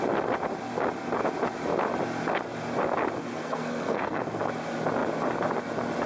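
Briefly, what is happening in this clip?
Twin outboard motors running at speed, with the wake's water rushing and splashing hard behind the boat and wind buffeting the microphone.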